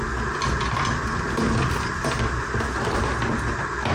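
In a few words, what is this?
wiring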